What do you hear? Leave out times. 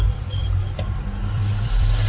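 Cola poured from aluminium cans into plastic cups, fizzing faintly over a low steady rumble.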